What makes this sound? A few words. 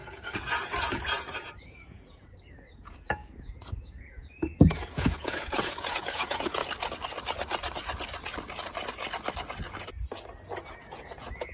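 spoon stirring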